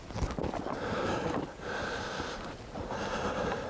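A few sharp knocks and clicks, then two stretches of breathy rustling noise close to the microphone.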